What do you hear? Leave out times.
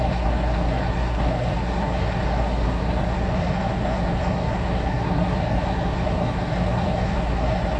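Portable bandsaw mill's engine running steadily under load as the band blade cuts along a white oak log, with a steady high hum over the engine's low drone.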